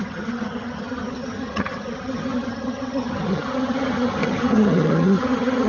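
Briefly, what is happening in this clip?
Honeybees buzzing around an opened hive: a steady hum.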